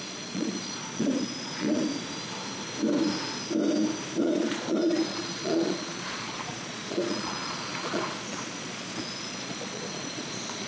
A howler monkey in the forest in Casitas Tenorio, Costa Rica, by the morning.